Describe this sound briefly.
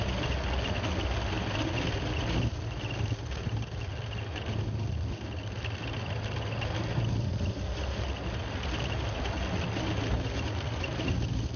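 A motor vehicle driving steadily, a continuous low rumble of engine and road noise with no breaks.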